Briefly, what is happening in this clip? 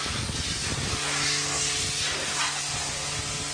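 Pressure washer jet spraying water onto a car's bodywork: a steady hiss of the spray, with a low steady hum underneath and brief louder swells as the jet moves across the panels.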